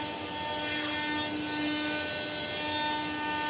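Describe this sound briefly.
Masterwood CNC machining center routing a birch wood blank: the router spindle runs with a steady whine of several held tones over continuous machining noise.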